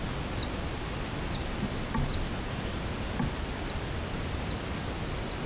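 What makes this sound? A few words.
animal call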